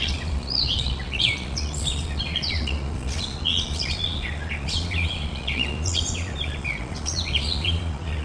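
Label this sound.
songbird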